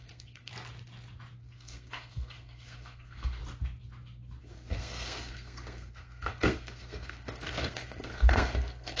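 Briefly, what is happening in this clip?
Paper and plastic packaging rustling, crinkling and tearing as a new picture frame is unwrapped and handled.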